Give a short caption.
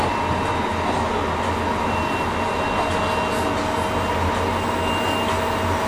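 JR Hokkaido 733 series electric multiple unit running at a steady speed, heard from inside the car: a constant rumble from wheels and track under steady motor tones, with a few faint clicks.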